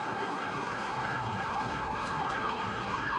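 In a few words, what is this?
emergency siren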